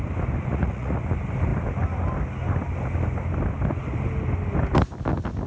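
Wind buffeting the microphone aboard a motorboat under way, over the low drone of the boat and the rush of its wake. About four and a half seconds in, the sound changes abruptly to sharper, louder wind gusts.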